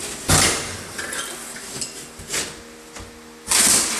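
Long-handled demolition tool striking a wooden door frame: two loud blows about three seconds apart, with a lighter knock between.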